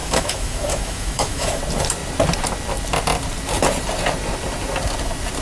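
Scattered small plastic clicks and rustling of wiring as the 6-pin plug of a 6-pin-to-SATA power cable is worked into the 6-pin power header on a desktop PC motherboard until its tab latches.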